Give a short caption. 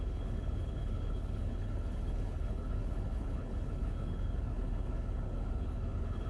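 Tour helicopter's engine and rotor noise heard from inside the cabin: a loud, steady low rumble with a constant whine over it.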